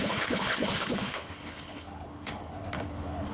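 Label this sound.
engine cranking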